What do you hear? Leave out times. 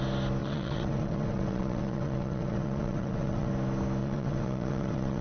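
Cirrus SR20's six-cylinder Continental IO-360 engine and propeller running steadily at full takeoff power in the initial climb, heard from inside the cabin as an even drone.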